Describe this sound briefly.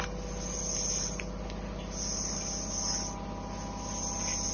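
LG FV309N front-loading washing machine running mid-wash: a steady hum.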